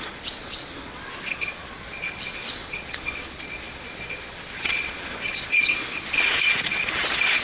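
Hunting bell worn by a Saint-Usuge spaniel, jingling irregularly as the dog works through cover. It is faint and intermittent at first and grows louder and busier from about four and a half seconds in as the dog comes closer.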